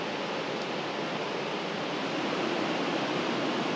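River water rushing steadily beneath a footbridge, an even hiss of fast-flowing water.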